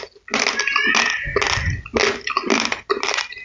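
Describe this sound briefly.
Raw, uncooked basmati rice being chewed: dense, sharp crunching and crackling as the hard grains break.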